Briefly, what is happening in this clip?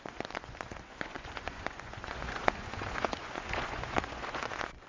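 Rain falling, with many individual drops ticking sharply on an umbrella overhead.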